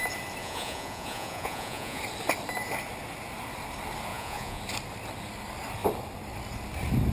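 1/10-scale 4WD RC off-road buggies racing on a dirt track: a steady wash of motor and tyre noise with a few sharp knocks, and a low rumble near the end.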